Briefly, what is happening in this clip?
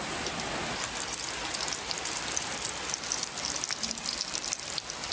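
Breadcrumb-coated mango pies deep-frying in hot oil in a wok: a steady, dense sizzle and crackle.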